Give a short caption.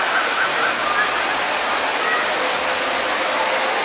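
Steady rush of falling and running water.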